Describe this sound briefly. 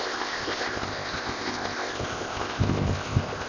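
Creek water rushing and splashing over rocks in a small cascade, a steady, unbroken rush of water.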